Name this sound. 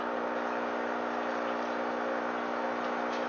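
aquarium air pump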